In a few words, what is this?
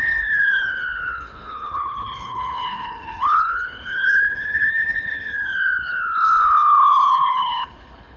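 siren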